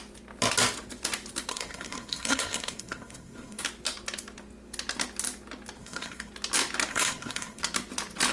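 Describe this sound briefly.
Crinkling and rustling of a paper Epsom salt bag being handled and cut open with scissors.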